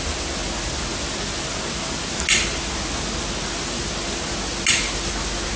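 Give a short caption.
Four short, sharp clicks, each as a stylus touches a menu item on the FT800 touchscreen display.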